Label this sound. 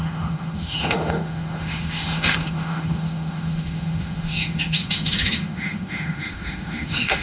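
bird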